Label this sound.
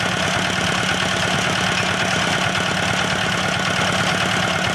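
drilling rig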